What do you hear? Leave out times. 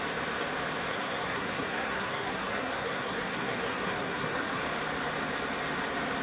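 Heavy-haul truck's diesel engine running steadily at low revs while it moves a railcar on its trailer.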